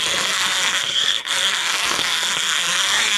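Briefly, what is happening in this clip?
Small electric motors in a Tamiya double gearbox whining as the tracked RC tank drives, the pitch wavering with speed. It runs in stretches.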